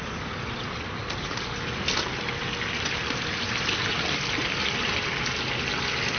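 Water from a garden hose running steadily into an aluminum boat hull, splashing over its ribbed, riveted floor as the hull is filled to check for leaking rivets. A sharp click sounds about two seconds in.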